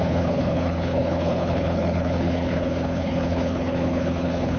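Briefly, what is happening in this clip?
Cessna 185 Skywagon's piston engine and propeller running steadily in cruising flight, a constant loud drone heard inside the small plane's cabin.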